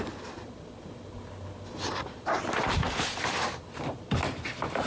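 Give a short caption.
A large stamp sheet rustling as it is handled and flipped over, in several short bursts.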